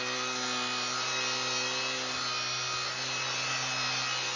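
Ryobi 18V brushless cordless angle grinder, fitted with a foam polishing pad, running at steady speed with a constant whine while the pad rubs against the boat's hull to polish it.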